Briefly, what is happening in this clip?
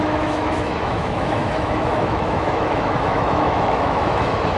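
Indian Railways express passenger trains passing each other at speed.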